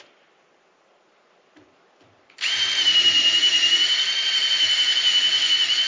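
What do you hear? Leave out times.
Cordless drill boring a pilot hole into the wall of a plastic water tank.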